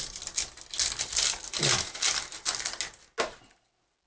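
A foil trading-card pack of 2023 Panini Phoenix football is torn open and crinkled by hand, a run of crackling rips that stops about half a second before the end.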